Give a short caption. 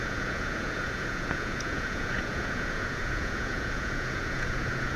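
Steady, even hiss of water.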